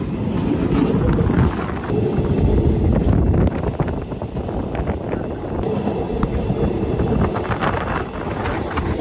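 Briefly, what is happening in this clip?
Wind buffeting the microphone over the rumble of a passenger train running, recorded from an open window, with a few clatters of wheels on the rails.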